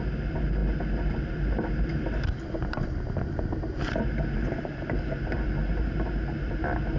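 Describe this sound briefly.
Steady airliner cockpit noise on final approach: a low rumble of airflow and engines. A couple of sharp clicks stand out.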